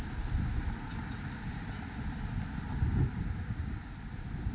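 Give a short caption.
City street traffic passing through an intersection, with wind buffeting the microphone in uneven gusts.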